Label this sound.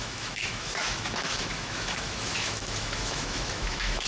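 footsteps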